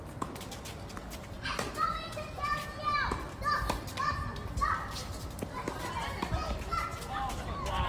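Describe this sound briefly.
Tennis balls struck by rackets during a doubles rally at the net: sharp pops.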